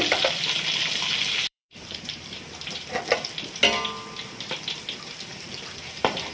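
Tofu deep-frying in oil in a wok, being cooked until dry and crisp: a steady sizzle, then a short break and a quieter crackling fry. A metal spatula clicks against the wok several times, with one ringing knock about four seconds in.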